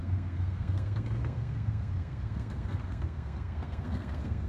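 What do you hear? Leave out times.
Steady low outdoor rumble with faint, scattered clicks and creaks above it.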